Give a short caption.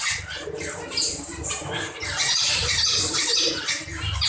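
Budgerigars chirping and chattering in quick, repeated bursts.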